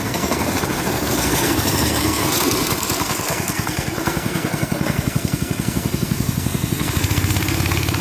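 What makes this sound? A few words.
go-kart engine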